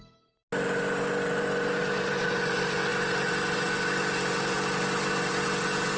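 Polaris snowmobile's two-stroke engine idling steadily. It starts suddenly about a second in and cuts off sharply at the end.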